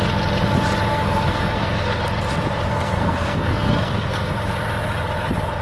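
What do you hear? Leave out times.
BNSF GE ES44AC diesel locomotive passing close by with a coal train.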